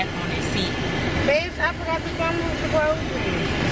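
Car cabin noise: a steady low rumble from the moving car. A person's voice talks briefly in the middle.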